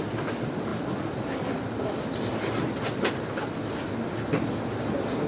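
Kintetsu 1259 series electric train heard from on board: a steady running rumble with a few sharp, irregularly spaced clicks.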